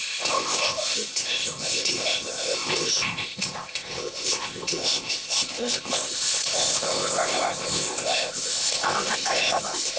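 Metal spatula scraping and stirring pieces of kuchia eel frying in a kadai, with a steady sizzle of hot oil and many short scrapes against the pan. The sizzle gets louder about halfway through.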